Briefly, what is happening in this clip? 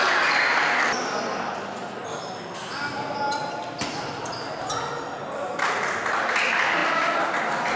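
Table tennis rallies: the ball clicking off bats and table again and again, over the chatter of many voices echoing in a large hall.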